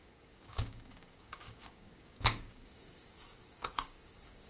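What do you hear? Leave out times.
Light plastic clicks and taps from an Axial SCX24 micro RC rock crawler being pressed down and flexed by hand on a desk.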